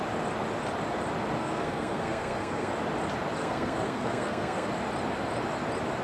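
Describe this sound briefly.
Steady rushing of distant river rapids.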